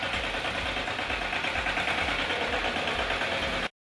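Engine of a small Shujaa tractor running as it is driven, with an even pulsing beat. The sound cuts off abruptly about four seconds in.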